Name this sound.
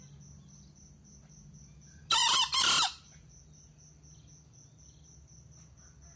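junglefowl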